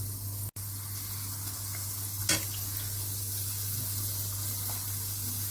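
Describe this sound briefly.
Orange dough fritters (huesillos) frying in hot sunflower oil in a small saucepan, a steady sizzle over a low hum.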